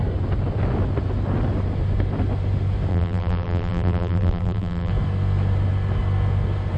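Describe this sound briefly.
Honda Click 125i scooter's single-cylinder engine running steadily as it climbs a steep road with a passenger aboard, under heavy wind buffeting on the microphone.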